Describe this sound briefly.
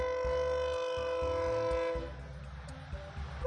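Train horn sounding two long blasts.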